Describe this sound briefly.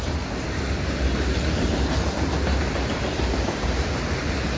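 Autorack freight cars rolling past on the rails: a steady, continuous rumble of wheels on track, swelling slightly and easing off as the cars go by.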